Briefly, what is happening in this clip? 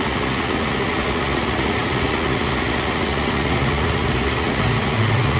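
Steady hum and hiss of a running film projector's motor and fan.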